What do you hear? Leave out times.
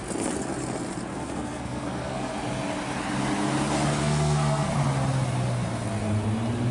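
Supercar engines one after another.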